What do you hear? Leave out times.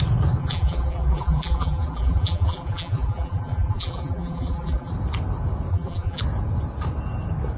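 Someone chewing grilled squid close to the microphone.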